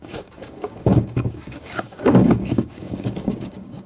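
Cardboard case and shrink-wrapped trading-card boxes being handled: a run of irregular knocks and scrapes, the loudest a little past two seconds in.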